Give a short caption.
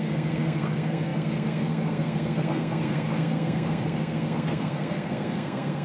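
Diesel engine of a Kashima Rinkai Railway 6000-series railcar running steadily under power, heard from inside the car.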